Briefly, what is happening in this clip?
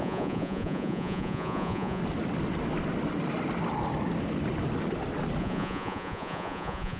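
Wind buffeting the microphone.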